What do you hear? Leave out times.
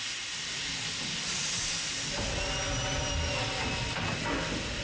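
Small 0-4-0 steam locomotive hissing steam steadily.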